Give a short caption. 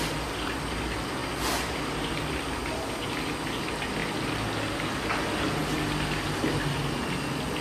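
Battered chicken pieces deep-frying in hot oil in an iron kadai: a steady, dense sizzle and bubbling, with a few brief sharper crackles.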